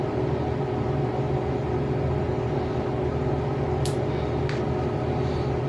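Steady background hum and hiss with a constant low tone, and two small sharp clicks about three and a half and four and a half seconds in.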